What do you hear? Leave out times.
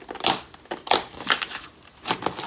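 Slime being stretched, squeezed and pulled apart by hand.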